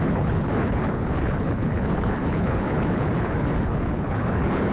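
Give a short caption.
Loud wind buffeting on the microphone of iVUE 720p Crossfire FPV video glasses worn while cycling, the mic hole covered with foam tape, overloading the recording.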